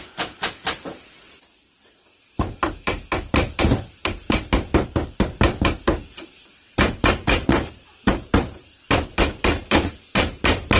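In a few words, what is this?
tool strikes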